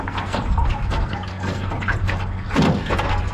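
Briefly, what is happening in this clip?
Water slapping and splashing irregularly against the aluminium hull of a Grumman Eagle 15 canoe under sail through small waves, over a steady low rumble.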